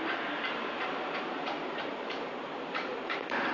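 Woodpecker hammering on wood: sharp, evenly spaced taps about three a second. A quicker cluster of knocks follows, then a louder rustling burst near the end as the camera is moved.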